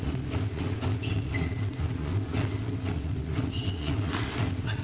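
A steady low rumble underneath a badminton rally: sneakers squeak briefly on the wooden court floor twice, and a racket strikes the shuttlecock sharply near the end.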